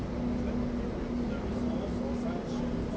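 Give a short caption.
Interior of an airport bus.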